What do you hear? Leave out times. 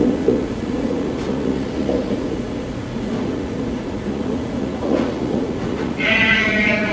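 Soundtrack of a projected film playing in the room.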